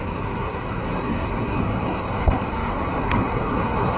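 Steady city street noise with two sharp knocks, the first about two and a half seconds in and the second under a second later.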